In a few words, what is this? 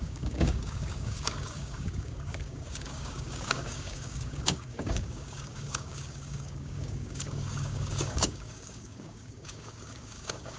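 boat engine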